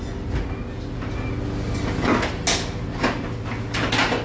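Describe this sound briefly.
The boat's engine and longline hauler drone steadily as the line is hauled aboard, with a few steady humming tones.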